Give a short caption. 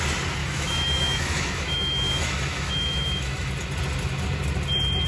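Polaris two-stroke snowmobile engine running steadily while the sled is backed out.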